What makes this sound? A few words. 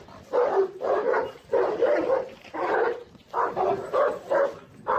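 dog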